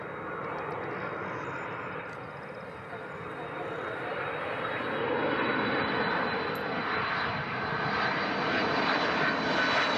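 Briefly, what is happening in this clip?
Boeing 767 twin-engine turbofan jetliner on final approach with gear down, its engine rush growing steadily louder as it closes in overhead. A high steady fan whine rises out of the noise in the later part.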